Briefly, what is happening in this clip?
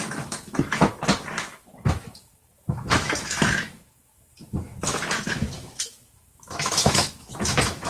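Rummaging through a collection of small plastic toys: irregular rattling and clattering in four bursts with short pauses between them.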